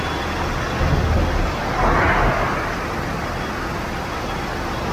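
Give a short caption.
Road traffic in a slow-moving jam: a steady low rumble of idling truck and car engines.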